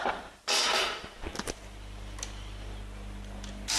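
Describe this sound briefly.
Märklin Z gauge model train shunting on the layout: many light, irregular clicks and ticks of small wheels and couplings on the track.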